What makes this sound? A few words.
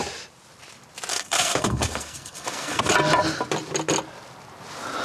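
props handling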